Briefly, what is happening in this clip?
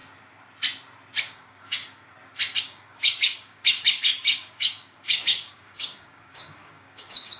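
A juvenile brown-throated sunbird ('wiceh trotol') calling in its chattering 'ngeriwik' style. It gives a busy string of sharp, high chirps broken by runs of rapid twittering.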